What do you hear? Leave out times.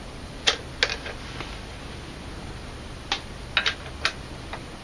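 Light, sharp clicks and ticks at uneven intervals, about fifteen in all.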